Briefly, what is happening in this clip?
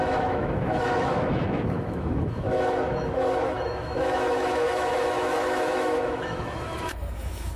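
Diesel locomotive air horn sounding a series of blasts, several of them long, separated by short breaks.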